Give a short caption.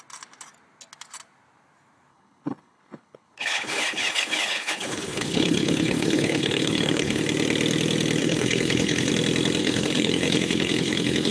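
A few light clicks as the ignition key is worked.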